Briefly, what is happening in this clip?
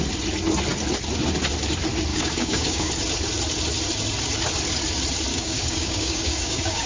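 Kitchen tap running a thin, steady stream into a stainless steel sink while hands are soaped and rinsed under it.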